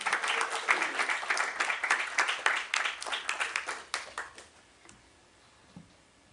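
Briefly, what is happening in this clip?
Audience applauding.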